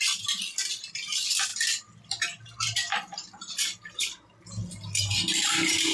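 Light clinks and clicks of kitchenware being handled, turning into a busier, louder clatter with a low hum under it from about five seconds in.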